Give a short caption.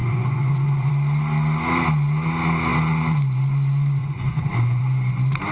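Sea-Doo personal watercraft engine running at speed, with water and wind noise on the camera.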